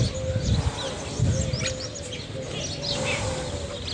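Small birds chirping in short high calls, with low rumbling bumps on the microphone in the first second and a half and a faint steady hum underneath.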